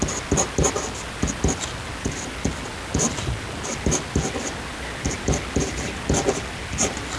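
A uni-ball pen writing on paper: faint, irregular short scratches and taps of the pen strokes, one after another.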